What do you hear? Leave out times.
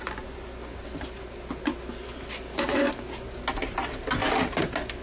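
Irregular clicks, knocks and rattles from handling a suitcase record player and pulling out its mains cord.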